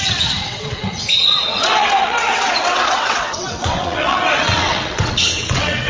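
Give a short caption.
Basketball game sounds in a gymnasium: the ball dribbled on the hardwood court in repeated knocks, under a steady mix of players' and spectators' voices echoing in the hall.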